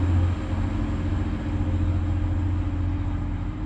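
TransPennine Express Class 185 diesel multiple unit pulling away along the platform, its diesel engines giving a steady low drone that slowly fades as it moves off.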